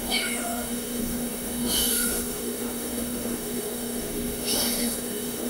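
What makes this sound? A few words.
cat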